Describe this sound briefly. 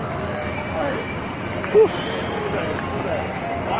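Busy city-street ambience.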